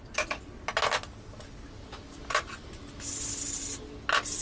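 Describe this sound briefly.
Scraping of cement mortar with a spatula in a metal bowl and inside a ceramic vase. The scraping comes in several longer rasps, and a scattering of sharp clicks and knocks runs between them as the tool and ceramic strips are tapped and set down.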